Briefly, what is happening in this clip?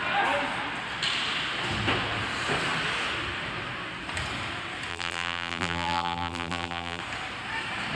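Youth ice hockey game sounds in an arena: voices shouting and calling out across the rink, with scattered sharp clacks and thuds of sticks, puck and boards.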